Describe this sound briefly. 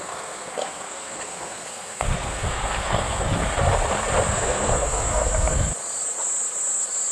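SsangYong Rexton's tyres rolling slowly over a gravel forest track, under a steady high insect trill.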